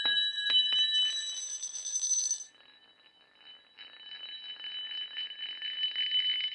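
High bell-like ringing tones, struck a few times in the first second and left to ring, break off after a couple of seconds. After a short gap a faint, fluttering high ringing returns and cuts off abruptly near the end.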